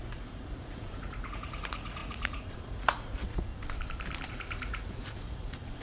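Footsteps on dry leaves and twigs: scattered crunches and sharp snaps. Twice a short run of rapid, evenly spaced ticking pulses, with a thin steady high tone behind.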